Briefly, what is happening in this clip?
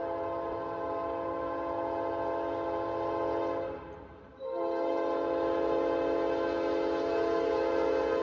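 Diesel freight locomotive's multi-chime air horn blowing loudly in four blasts: long, long, short, long. This is the standard warning sounded on approach to a public road grade crossing.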